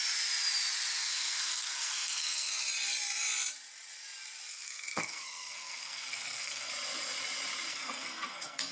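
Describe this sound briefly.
Handheld angle grinder grinding the steel end of a lawn mower blade clamped in a vise, taking metal off the heavy side to balance the blade.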